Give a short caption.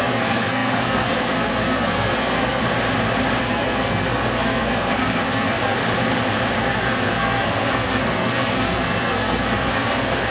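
Reflow soldering oven running: a steady, unbroken whir with a low hum underneath.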